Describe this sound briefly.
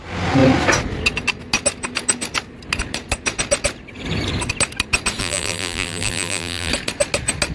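A hammer beating a steel rebar rod laid on an old hammer head used as an anvil: fast flurries of sharp metal-on-metal blows with short pauses between them. The rod's end is being flattened to forge a homemade long drill bit.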